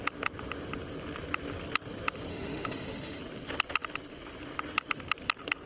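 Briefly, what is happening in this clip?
Mountain bike rolling fast down a dirt singletrack, a steady rumble of tyres on dirt and wind, broken by frequent sharp, irregular clicks of the action camera banging on its chest mount.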